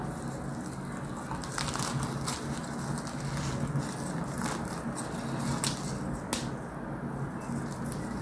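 A fried, flaky paratha being torn apart by hand: faint crinkling with scattered sharp crackles as the crisp layers pull apart, over a low steady hum.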